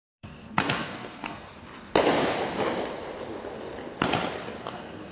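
Consumer firework cake, a Firehawk 'Star Quake' 12-shot repeater that shoots flaming balls with report, firing its shots. There are three loud bangs, the loudest about two seconds in, with a smaller pop between the first two. Each bang trails off slowly.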